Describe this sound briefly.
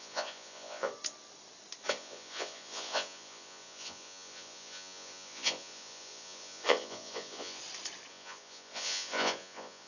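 Cooking at a cast-iron cookstove: a metal pot, its lid and a clay bowl clinking and knocking, with scattered sharp clicks.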